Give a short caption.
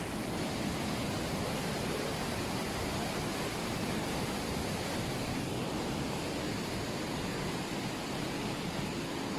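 A high waterfall: a steady, even rush of falling water.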